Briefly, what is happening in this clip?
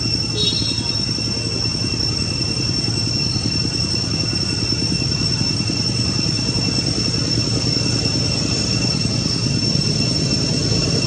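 Steady high-pitched drone of forest insects, two unbroken tones over a constant low rumble.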